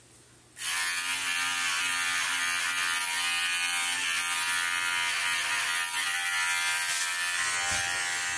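Arco cordless pet clipper switched on about half a second in and running steadily as it trims a standard poodle's coat, a steady motor hum.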